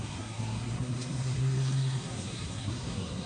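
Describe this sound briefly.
A car heard from inside its cabin: a steady low engine and road drone under an even hiss of strong wind.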